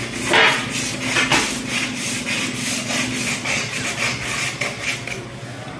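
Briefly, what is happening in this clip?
Irregular scraping and sharp clicks of a pointed marking tool and hands working on porcelain tiles, with a few louder knocks.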